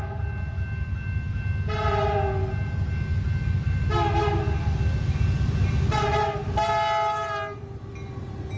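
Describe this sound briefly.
Grade-crossing bell ringing rhythmically over the rising rumble of an approaching diesel freight train.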